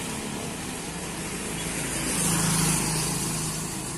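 A motorcycle engine passing on the road, getting louder to a peak about halfway through and then fading, over steady traffic noise.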